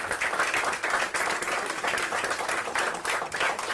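Audience applauding, many hands clapping steadily at the end of a poem reading.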